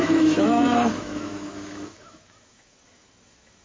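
Philips soup maker's blender motor running in its blending phase with a steady hum, stopping abruptly about two seconds in.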